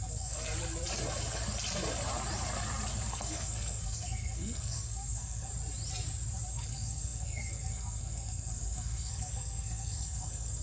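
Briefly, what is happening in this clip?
Outdoor ambience of insects.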